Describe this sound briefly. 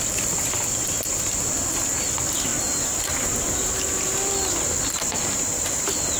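Steady high-pitched shrilling of insects, like crickets or cicadas, with scattered sharp clicks and rustles as leaf strips and bamboo are handled, and a few short chirps.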